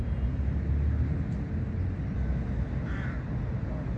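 Outdoor city ambience: a steady low rumble of road traffic, with a single short bird call about three seconds in.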